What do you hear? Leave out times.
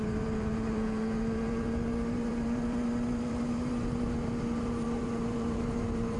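Motorcycle engine running at a steady cruising speed, its note holding nearly level in pitch.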